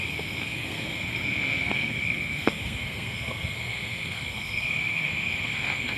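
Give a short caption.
Night chorus of frogs and insects, a steady high-pitched trill.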